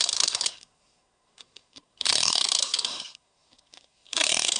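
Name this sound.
impact wrench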